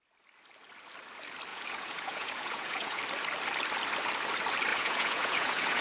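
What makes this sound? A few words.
rushing noise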